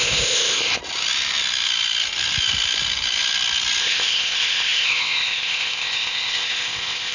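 Battery-powered model New Holland 3630 tractor's small electric drive motors and gears whining at a high pitch as it climbs a loose soil pile, the pitch wavering up and down with the load, with a brief dip just over half a second in.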